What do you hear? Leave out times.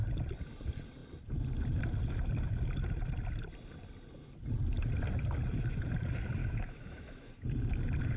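A scuba diver breathing through a regulator underwater.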